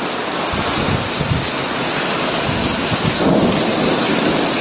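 Heavy monsoon rain pouring steadily in a windy storm, with a low rumble from about one to three seconds in.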